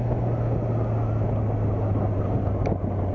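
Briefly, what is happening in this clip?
Honda CB650F's inline-four engine running at a steady cruise, heard through heavy wind rush on the onboard microphone.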